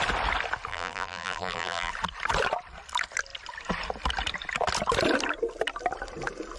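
Sea water splashing and sloshing over a camera held at the surface, with many small crackles and clicks. About five and a half seconds in, the sound turns muffled and gurgling as the camera goes underwater.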